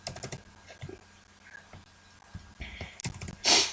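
Scattered clicks of computer keyboard keys, pressed a few at a time in short clusters while code is edited, with one short hiss near the end.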